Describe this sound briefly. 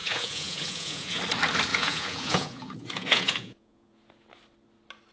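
Kitchen tap running in a steady rush over wooden utensils in a stainless steel sink as they are rinsed.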